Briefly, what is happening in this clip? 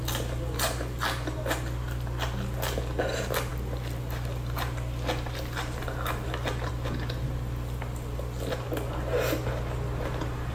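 Close-miked eating of spicy chicken by hand: chewing and wet mouth sounds, with many short sharp clicks scattered throughout, over a steady low hum.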